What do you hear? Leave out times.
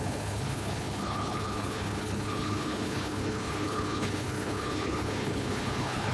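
Machinery engines running steadily at a wood-chipping job.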